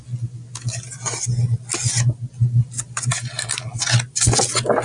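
Pages of a hardcover picture book being turned and handled: a scatter of faint paper rustles and crisp clicks, with a slightly longer rustle about four and a half seconds in.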